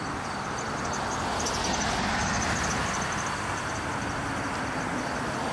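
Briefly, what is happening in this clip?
Cars passing on a road.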